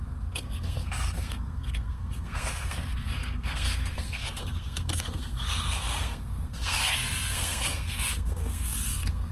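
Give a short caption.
Large heavy pages of an oversized hardcover art book being turned and smoothed by hand.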